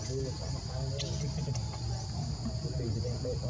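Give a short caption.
Steady, high-pitched chorus of forest insects.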